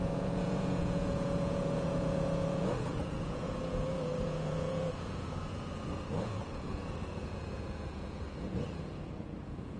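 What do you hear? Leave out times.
Sport motorcycle engine pulling away slowly in traffic.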